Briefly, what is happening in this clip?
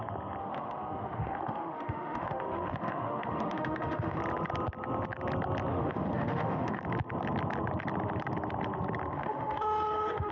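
Sur-Ron electric dirt bike's motor whining, its pitch gliding up and down with road speed, over the hiss of tyres on a wet path.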